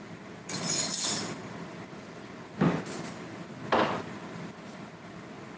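Kitchenware being handled: about a second of clattering, then two short sharp knocks about a second apart.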